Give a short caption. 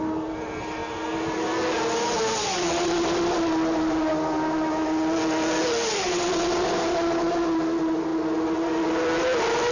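Racing motorcycles at full throttle flashing past one after another, a high steady engine note that drops sharply in pitch as each goes by.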